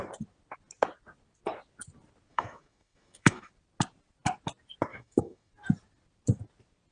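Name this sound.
computer clicks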